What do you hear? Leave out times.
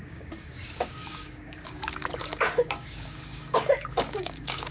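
Metal clanks and knocks from a large iron karahi being handled, a few of them sharp and loud.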